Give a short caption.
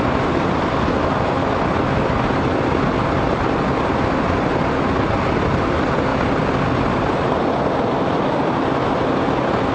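Onboard sound of a foam RC plane in flight: a steady motor and propeller hum under heavy wind rush on the onboard camera's microphone.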